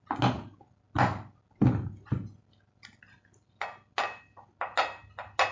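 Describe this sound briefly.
A plate and an upturned bowl knocking and clinking together as rice is turned out of the bowl onto the plate: about a dozen short taps.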